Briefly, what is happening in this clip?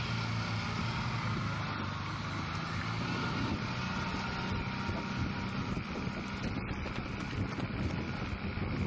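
Honda ST1300 Pan European motorcycle's V4 engine running as the bike pulls away from a standstill and speeds up, with wind noise on the helmet microphone.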